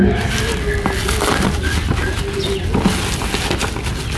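Plastic bubble mailer and wrapping crinkling and rustling as it is cut open with scissors and the packet is pulled out, with a few sharp crackles, the strongest at the start and about one and a half seconds in.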